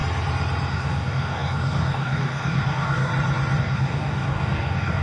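Alco FA-1 diesel locomotive's 16-cylinder Alco 244 prime mover running steadily, heard loud and close from inside its engine room, a deep even throb.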